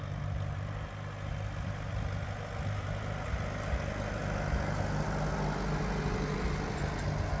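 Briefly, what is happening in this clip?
Skid-steer loader engine running loudly while it dumps feed.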